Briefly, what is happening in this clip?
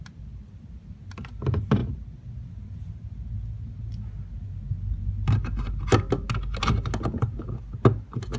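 Hard plastic clicks and knocks as an action figure is pushed into the cockpit of a toy TIE Fighter.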